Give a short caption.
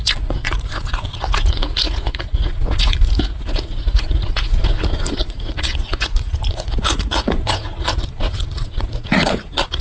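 A person chewing food close to the microphone: a steady run of wet mouth clicks and small crunches.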